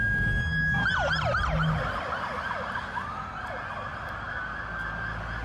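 Police car siren passing: a high steady wail that switches about a second in to a rapid yelp of quick repeated downward sweeps, then slows and fades as the car moves off.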